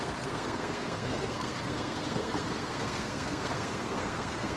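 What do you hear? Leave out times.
Shallow rocky creek running steadily over and between boulders, an even rushing of water.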